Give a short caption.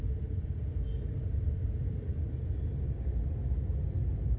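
Steady low rumble of a car driving in city traffic, heard from inside the cabin.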